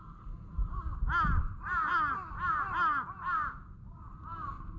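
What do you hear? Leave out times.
Crows cawing.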